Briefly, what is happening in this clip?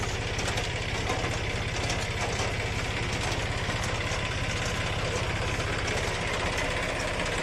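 John Deere tractor's diesel engine running steadily as it pulls an onion seedling transplanter through the field.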